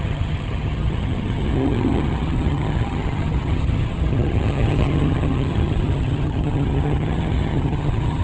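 Outboard motors on a cabin boat running under throttle, their pitch rising and falling as the boat powers through breaking surf on a river bar crossing. Beneath them a steady rush of surf and wind buffeting the microphone, growing a little louder about a second in.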